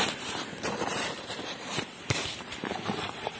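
A few irregular footsteps scuffing on bare soil.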